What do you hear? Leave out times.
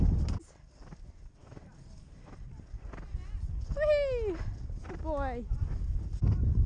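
A horse cantering on grass, heard from a rider-mounted camera: heavy wind rumble on the microphone with hoofbeats.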